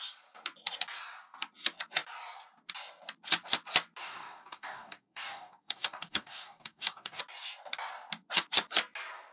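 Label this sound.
magnet balls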